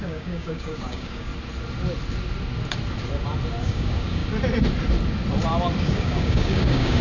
At the station platform, Train arrived
Yangmei District, Taoyuan City, Taiwan, 18 January, 13:40